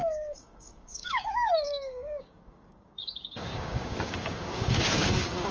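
Birds calling: a high thin whistle, then a few falling, wavering whistled notes. After that, outdoor street background comes up, with a loud rushing noise about five seconds in.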